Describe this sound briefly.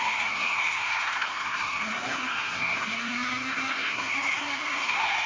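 BMW E36 328i's straight-six engine revving again and again in rising sweeps while its rear tyres squeal without a break as the car drifts.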